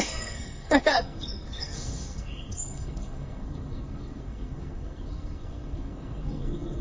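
Songbirds chirping, a few short high chirps and a quick rising and falling call about one and a half to two and a half seconds in, over steady low outdoor background noise.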